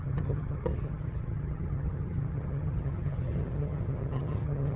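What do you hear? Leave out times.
Steady low rumble of outdoor background noise, with a few faint ticks of a kitchen knife meeting a plastic cutting board.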